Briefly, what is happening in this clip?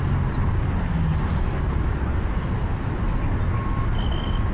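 Steady low rumble of wind buffeting the microphone.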